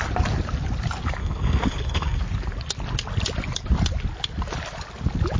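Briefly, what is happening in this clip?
Shallow seawater sloshing as someone wades, with wind rumbling on the microphone.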